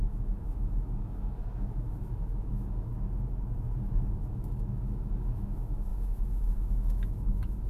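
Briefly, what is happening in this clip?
Road and engine rumble inside a Volvo XC40's cabin while driving, picked up by a Garmin Dash Cam Mini's built-in microphone.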